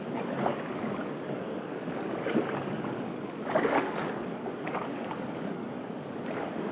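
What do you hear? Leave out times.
River water rushing over rocks, a steady noise that grows a little louder.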